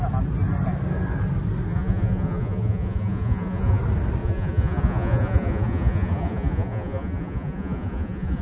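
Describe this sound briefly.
An engine running steadily throughout, a continuous low drone.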